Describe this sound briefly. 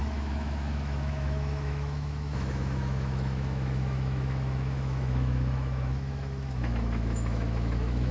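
Komatsu D20P bulldozer's diesel engine running steadily under load. Its pitch shifts a few times.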